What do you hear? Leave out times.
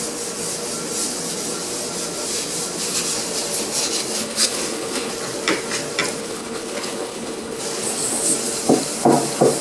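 Paper towel rubbing and wiping inside a stainless steel frying pan, lifting off black residue that ordinary washing leaves behind.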